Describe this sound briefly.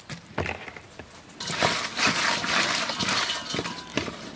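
Wet hands rubbing and squeezing a whole raw chicken in an aluminium bowl: sticky, wet squelching with scattered small slaps.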